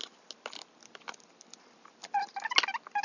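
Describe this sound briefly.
Crushed Orbeez gel beads being squeezed from a soft plastic icing bag through its nozzle: wet crackling and squelching in irregular spurts, with a few short squeaky squelches.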